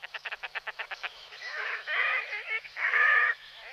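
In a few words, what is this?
grebe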